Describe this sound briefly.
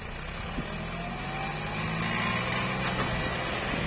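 John Deere 5050E tractor's three-cylinder diesel engine labouring under heavy load as the tractor, stuck in deep mud with a loaded trolley, tries to pull free.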